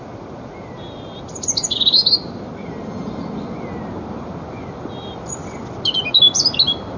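European robin singing: two short phrases of high, quick-changing notes, about one and a half seconds in and again about five and a half seconds in. Fainter short whistles of other birds come between the phrases.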